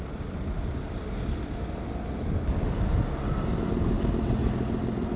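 Police patrol boat's engine running steadily as it cruises past, a low hum that grows a little louder about three seconds in.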